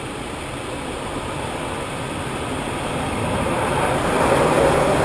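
Car-wash water spray hitting the windshield and body, heard from inside the car: a steady rushing hiss that grows louder about three seconds in, as the glass is covered in water.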